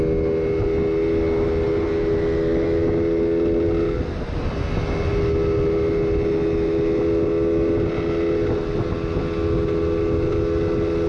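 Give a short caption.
Small motor scooter engine running under way with a steady droning note, with wind noise on the microphone.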